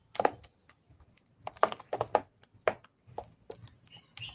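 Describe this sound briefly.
Metal spoon stirring thick cream in a plastic bowl, clicking and scraping against the bowl in irregular clusters of taps.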